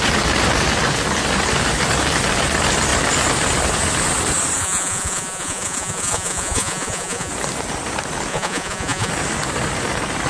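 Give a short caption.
Steady rushing hiss of a huge swarm of bats in flight, with a constant high-pitched whine above it.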